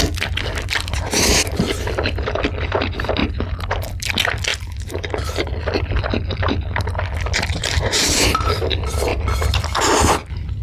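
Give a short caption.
Close-miked eating sounds of a person eating saucy instant noodles.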